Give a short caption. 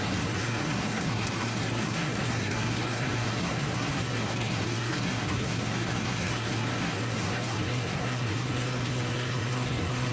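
P-51 Mustang's Packard-built V-12 Merlin engine and propeller droning steadily in flight, with a heavy rush of air over the canopy, heard from inside the cockpit.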